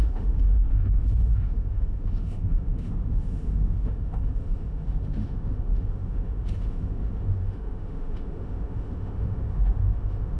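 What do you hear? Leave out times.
Deep, steady rumble of a car driving slowly over a packed-snow road, heard from inside the cabin, with a few faint scattered clicks.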